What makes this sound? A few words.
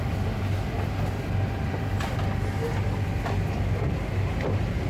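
hand tools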